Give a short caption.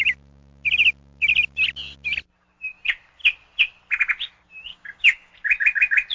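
Small songbird chirps and trills from several recordings joined one after another.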